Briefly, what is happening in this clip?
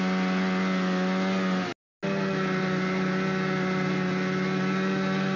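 Two-stroke snowmobile engine running at steady high revs, its pitch dipping and climbing back several times as the throttle is eased and reopened.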